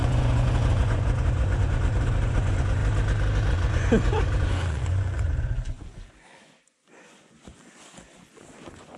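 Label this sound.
snowmobile engine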